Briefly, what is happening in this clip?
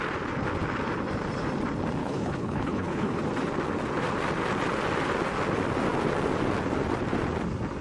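ATR-600-series turboprop airliner rolling along the runway: a steady rush of its Pratt & Whitney PW127 engines and propellers, mixed with wind on the microphone.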